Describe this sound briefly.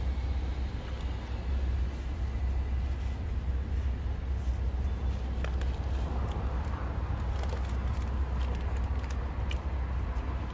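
Steady low rumble of outdoor street noise, with a few light crinkles from a paper bag and foil wrapper being handled around a shawarma wrap.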